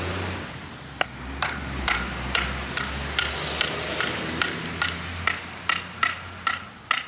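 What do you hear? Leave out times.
A wooden baton strikes the spine of a Bark River Bravo 1.5 knife again and again, driving the blade down through a stick to split it for a bow-drill hearth board.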